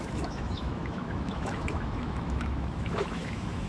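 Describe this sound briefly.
Small splashes and drips of water around an inflatable kayak on the move, paddle water trickling and dripping in irregular little ticks.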